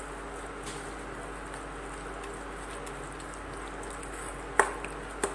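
Spatula stirring thick onion-garlic masala paste in a kadhai: a low steady background with a few sharp knocks of the spatula against the pan, the loudest about four and a half seconds in.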